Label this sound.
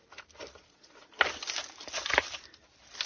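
digging soil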